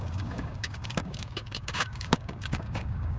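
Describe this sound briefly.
Metal clinks, rattles and scrapes of tools and parts as a mini bike frame is taken apart.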